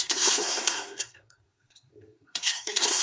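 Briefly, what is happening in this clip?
Metal spoon stirring and scraping a thick, wet mixture of mutton, potatoes and yogurt in a steel pot: two long scraping strokes.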